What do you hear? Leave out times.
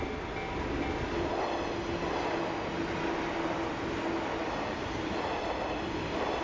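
A Japanese level-crossing alarm bell dings repeatedly and without pause while JR West 201 series electric commuter trains pass. The trains bring a loud rumble and rhythmic clatter of wheels over rail joints.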